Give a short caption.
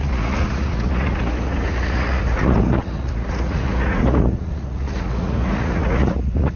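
Wind rushing over the microphone and a mountain bike's tyres rolling over a dirt jump trail at speed, a steady loud rumble.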